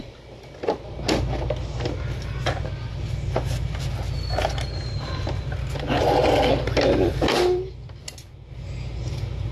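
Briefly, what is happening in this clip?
Toys and a paper gift bag being handled up close: scattered taps, clicks and rustles.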